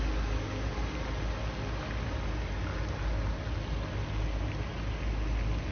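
Fountain jets splashing into a pool: a steady hiss of falling water, with a low rumble underneath.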